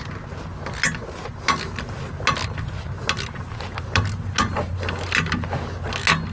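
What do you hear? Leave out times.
Hand ratchet wrench clicking as it tightens the clamp band of an air brake chamber.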